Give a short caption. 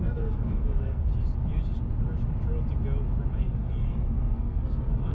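Steady engine and tyre drone inside the cabin of a 2004 Seat Ibiza 1.8 20V turbo cruising on an open road, with faint voices over it.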